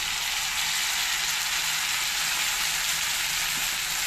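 Sliced green chillies and garlic sizzling in hot mustard oil in a kadhai, with spiced yogurt masala just added on top: a steady crackling hiss. A single light knock sounds near the end.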